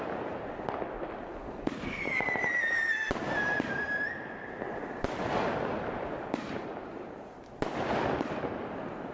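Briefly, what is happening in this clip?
FOXX 'Die Freak' firework battery firing: a string of sharp shot reports and crackling star bursts.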